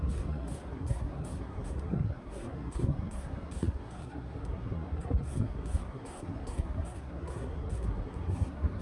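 Ratchet wrench clicking in quick runs, a few clicks a second, as the clamp on a turbocharger's compressor housing is tightened down.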